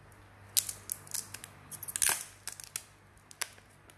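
Clear protective plastic film being peeled off a new smartphone, crinkling and crackling in a string of sharp, irregular snaps, the loudest a little over two seconds in.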